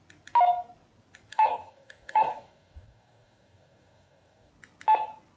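Radtel RT-470X handheld radio sounding short DTMF keypad tones as its keys are pressed, five separate tones: three in quick succession, then a pause and two more near the end.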